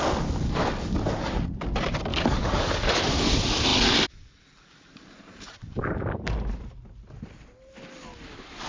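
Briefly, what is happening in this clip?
Wind buffeting an action camera's microphone, mixed with the scrape of a snowboard sliding over snow.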